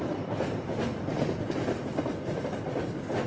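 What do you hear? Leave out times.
Two diesel locomotives of an iron ore train approach and pass, their engine note growing steadily louder.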